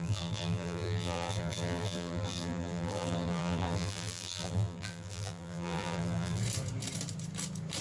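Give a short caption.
Knife scraping the scales off a small tilapia on a wooden chopping block.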